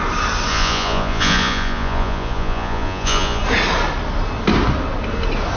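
Hard breathing in rushes about a second apart after a set of dumbbell curls, with several sharp knocks of gym weights; the loudest knock comes just before 4.5 seconds in.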